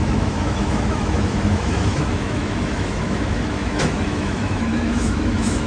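Steady low mechanical rumble of a busy commercial kitchen, with a single sharp tap about three and a half seconds in and a few faint ticks after it.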